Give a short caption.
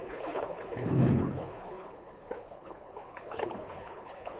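Hippos in a river: water sloshing and gurgling in uneven surges.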